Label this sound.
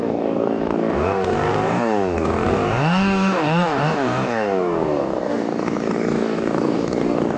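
chainsaw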